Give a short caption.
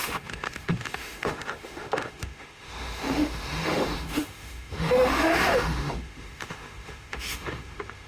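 Handling noise: scattered light clicks and rubbing.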